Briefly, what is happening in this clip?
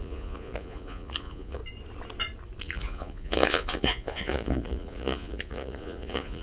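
Close-miked chewing of a mouthful of food.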